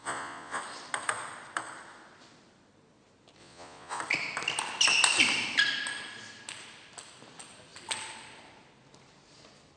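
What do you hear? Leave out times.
Table tennis ball being struck by paddles and bouncing on the table in quick rallies: rapid sharp pings, in two dense bursts early and late, with scattered single bounces between.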